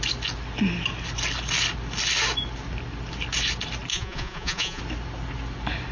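Slurping spicy instant ramen noodles off a fork, with wet mouth smacks. There is a longer slurp about two seconds in and sharp smacks near four and five seconds.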